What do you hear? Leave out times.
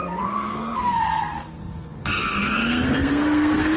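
Drift car sliding around the circuit: its engine revs hard up and down again and again, with tyres screeching through the slides.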